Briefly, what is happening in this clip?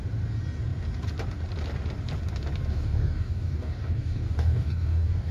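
Car cabin noise while riding in a taxi through rain: a steady low rumble of engine and tyres on a wet road, with scattered light clicks.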